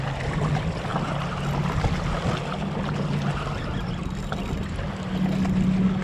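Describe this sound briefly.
Low steady motor drone, likely a boat engine.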